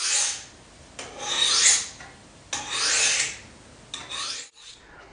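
Small kitchen knife drawn slowly down an upright honing steel to keep its edge: four metal-on-metal scraping strokes about a second apart, the last one fainter.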